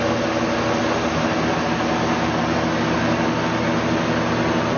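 Steady machine hum with several steady tones over a wide hiss: the Walter Helitronic Vision CNC tool grinder and its white filter-panelled side unit running during the machine's warm-up program.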